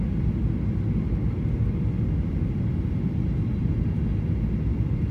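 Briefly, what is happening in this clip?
Boeing 737-800 cabin noise on approach, heard from a window seat over the wing: a steady, even low rumble of engines and airflow.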